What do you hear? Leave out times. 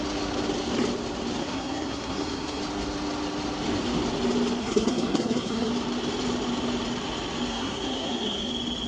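Metal lathe running steadily while its cutting tool turns down a steel pin, a constant machine hum with a few steady tones.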